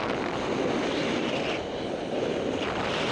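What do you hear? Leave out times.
Wind rushing over the camera's microphone during a fast descent on a groomed ski run, mixed with the hiss and scrape of edges carving packed snow, swelling and fading with each turn.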